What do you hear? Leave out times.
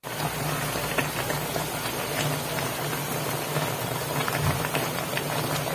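A pot of chicken, sliced hotdogs and cabbage simmering in soy sauce, bubbling and crackling steadily with a faint patter.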